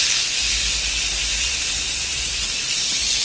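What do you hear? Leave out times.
Beef and mushroom burger patties sizzling on a hot, oiled stovetop grill pan as they are laid down.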